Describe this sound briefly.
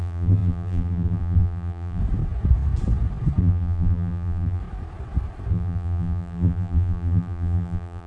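Crayon rubbing back and forth on paper over a table: a dull, rapidly pulsing scrubbing from quick colouring strokes.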